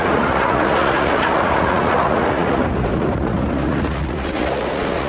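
Demolished power-plant smokestack toppling and crashing to the ground: a loud, continuous rumble of the collapse that eases off near the end.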